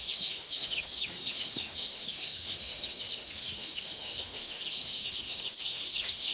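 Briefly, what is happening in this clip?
A large flock of Khmer native Skuay-breed chicks peeping in a brooder.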